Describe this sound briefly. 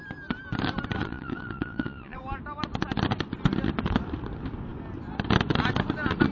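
Fireworks display.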